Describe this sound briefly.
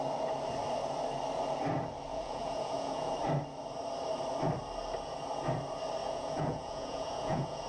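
SECR H Class 0-4-4 tank steam locomotive hissing steam while standing.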